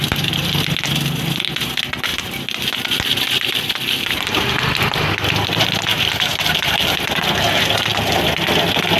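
Water from a hose spraying and splashing over a Toyota Kijang's engine bay, a steady hiss full of quick spattering ticks as the stream hits engine parts and the hood, with a low steady hum underneath.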